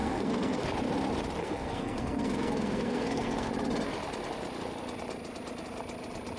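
Dirt bike engine running at low revs, pitch rising and falling as the bike picks its way over rough lava rock, then easing back to a quieter steady idle about halfway through.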